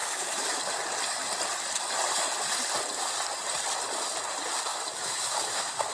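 Continuous splashing and churning of river water as three swimmers in wetsuits swim through it.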